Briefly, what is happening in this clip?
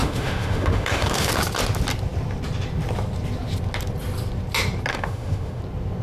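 Small plastic clicks and knocks from an ELISA test device and sample tubes being handled on a countertop.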